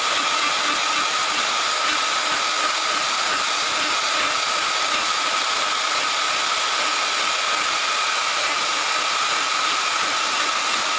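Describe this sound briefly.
Electric wood router running at full speed as it cuts along a wooden cabinet door frame, a steady high whine with shavings being cut.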